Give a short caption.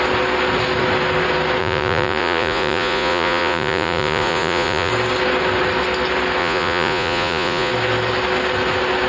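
Large metal-spinning lathe turning a big sheet-metal disc while a long hand-levered spinning tool presses it over the form: a loud, steady rushing noise with two steady hums underneath.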